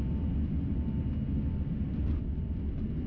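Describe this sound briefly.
Jet airliner heard from inside the cabin while taxiing: a steady low rumble with a steady high engine whine, and a few light clicks.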